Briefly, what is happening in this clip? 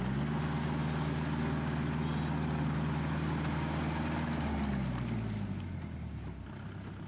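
Kubota L5018 tractor's diesel engine running steadily while it drives a Maschio rotary tiller through flooded paddy mud, with a thin steady whine above the engine note.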